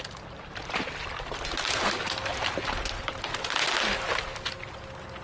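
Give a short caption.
Wood of a partly broken tree trunk cracking and splintering as it is pulled down and wrenched off by hand, with several sharp snaps spread through and the brushing of bare branches.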